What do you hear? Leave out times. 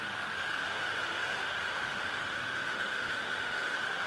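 Model airplane's electric motor and propeller, heard from on board.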